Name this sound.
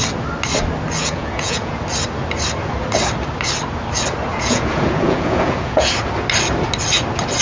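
file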